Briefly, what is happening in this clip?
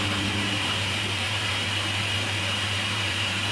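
Hoover Dynamic washing machine tumbling laundry through deep final-rinse water, with steady sloshing and a low motor hum.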